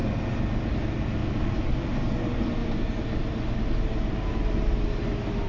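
Interior ride noise of a 2013 Mercedes-Benz Citaro O530G articulated bus with Voith automatic gearbox under way: a steady low rumble of engine, drivetrain and road, with a faint whine slowly falling in pitch.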